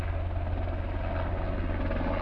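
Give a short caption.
Helicopter with a four-bladed main rotor flying low overhead.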